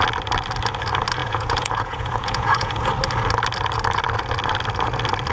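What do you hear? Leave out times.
Mountain bike riding over a dirt and gravel trail: steady wind rumble on the camera microphone, with tyres crunching over gravel and scattered clicks and rattles from the bike.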